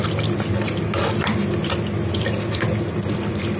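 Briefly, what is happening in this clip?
Wooden spatula stirring chunks of cooked mutton through thick masala in a nonstick kadai, with scraping and irregular light knocks of the spatula against the pan.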